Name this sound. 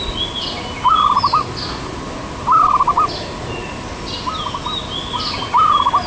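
dove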